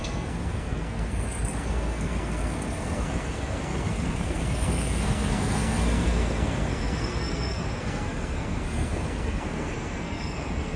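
Steady low rumble of road traffic, swelling about halfway through as a heavy vehicle passes, then easing off.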